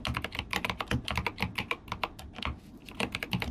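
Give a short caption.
Typing on a Rama Koyu custom mechanical keyboard with Krytox-lubed, filmed Mauve linear switches and SA-profile keycaps: a fast, steady run of keystroke clacks with a few brief pauses.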